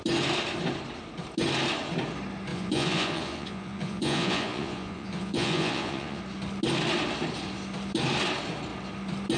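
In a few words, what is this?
pile hammer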